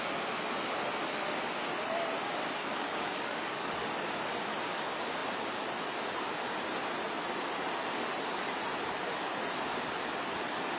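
Steady rush of turbulent whitewater rapids, an even noise without breaks.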